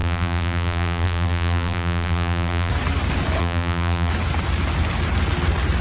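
Steady rain on the tent canopy, an even patter and hiss over a low rumble. Right at the start a spoon clinks once against a titanium mug.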